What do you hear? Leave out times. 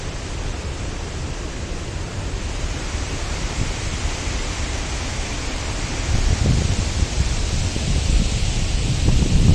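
Steady rushing noise of a large waterfall.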